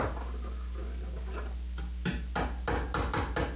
abyss ambience2
Me Scratching A Knife! But It’s In Kid’s Bedroom I Grabbed The Knife In The Kitchen
Abyss, Ambience, Dark, Darkness, Horror, Outer-Space, Pads, Scary